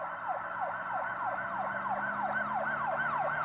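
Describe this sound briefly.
Emergency-vehicle siren in a fast yelp.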